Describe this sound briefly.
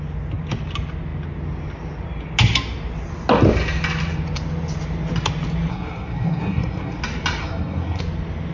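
Sharp metal-and-plastic clicks and snaps as pliers work the tabs holding a blower motor's control board until the board comes free, about five loud ones at irregular intervals with smaller ticks between. A steady low hum runs underneath.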